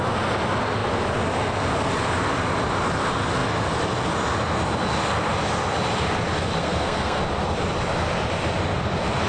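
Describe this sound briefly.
Airliner engines running, a loud steady rush with a faint high whine over it.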